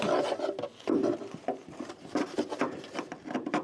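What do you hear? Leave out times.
Rubber rear-window gasket being worked over the body's pinch weld by hand, with a pick tool and a pull cord.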